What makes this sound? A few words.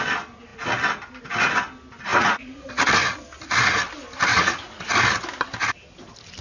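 water splashing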